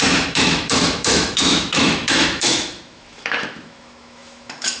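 A hammer taps metal-on-metal against channel-lock pliers gripping the head of a stuck rear leaf spring bolt, coaxing the bolt out. There are about eight quick, even taps, about three a second, stopping about three seconds in, followed by a single softer knock.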